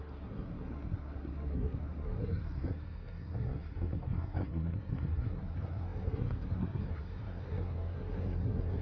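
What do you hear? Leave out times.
Scooter engine running steadily while riding, with wind on the microphone.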